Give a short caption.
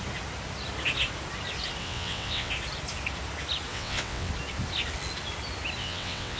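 Antique tractor engines running faintly at a distance, a steady low hum, while birds chirp often over it.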